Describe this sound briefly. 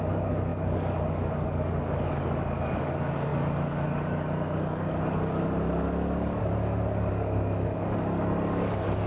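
Yamaha XSR700's 689 cc parallel-twin engine and exhaust under way, its revs climbing and dropping several times as the bike accelerates and slows. The sound is picked up from the rider's back pocket, so it is muffled.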